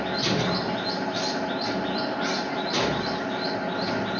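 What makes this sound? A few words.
knocks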